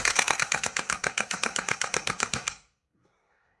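WE AK PMC gas blowback airsoft rifle firing a full-auto burst: a fast, even string of shots that stops about three seconds in.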